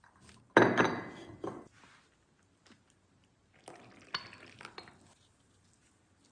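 Kitchenware clinking: a sharp knock with a brief metallic ring about a second in, and a lighter clink around four and a half seconds in.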